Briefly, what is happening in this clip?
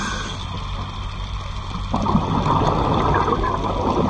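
A scuba diver's regulator breathing underwater: hissing inhales alternating with bursts of exhaled bubbles.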